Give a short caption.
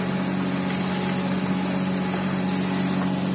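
Komatsu excavator's diesel engine running with a steady hum.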